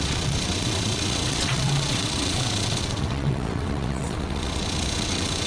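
Steady low rumble of a small boat underway, its engine and wind noise on the microphone, with one brief knock about one and a half seconds in.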